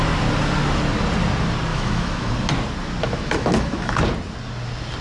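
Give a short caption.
Self-service petrol pump running with a steady hum during refuelling.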